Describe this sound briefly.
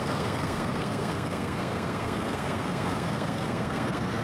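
Airliner engines at takeoff power behind the runway fence: a loud, steady roar of engine blast.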